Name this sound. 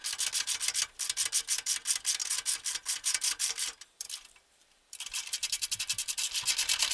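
ratchet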